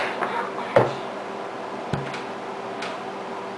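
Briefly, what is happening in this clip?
Kitchen knife slicing through a red onion and knocking down onto a plastic cutting board.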